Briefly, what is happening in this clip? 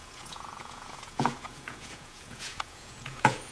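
A hand mixing and squeezing wet flour into paratha dough in a bowl: soft, irregular squishing with a few short sharp taps, a handful of times, as fingers press the dough against the bowl.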